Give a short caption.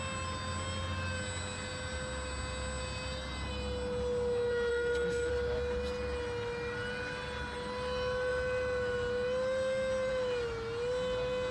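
Electric motors and propellers of a Banana Hobby V-22 Osprey RC model in flight.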